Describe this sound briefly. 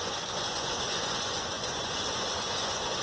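Freight train of covered hopper wagons rolling past on metre-gauge track: the steady, loud running noise of steel wheels on the rails.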